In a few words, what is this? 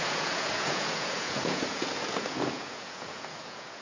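background noise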